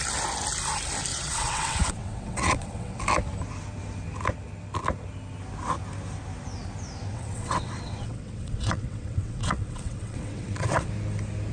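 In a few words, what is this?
knocks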